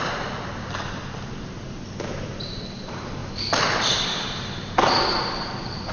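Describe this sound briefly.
Jai alai rally.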